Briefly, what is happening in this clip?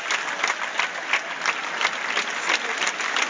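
Audience applause: many hands clapping in a dense, steady stream.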